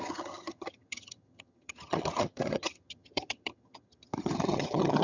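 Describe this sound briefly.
A cardboard shipping case full of trading-card boxes being opened and unpacked by hand: cardboard scraping and crunching, and shrink-wrapped boxes being handled. The noise comes in irregular bursts.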